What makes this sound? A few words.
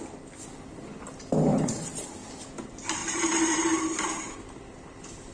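knock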